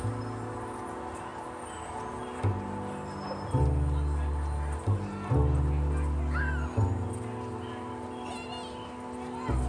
Sorauren Park Town Square, Wabash Ave, Toronto, ON, Canada - Jazz Park Sound Fest
Brought speakers to a park with sounds of previous days playing through them. Ian playing bass on top. Recorded all together
Ontario, Canada, 28 June 2020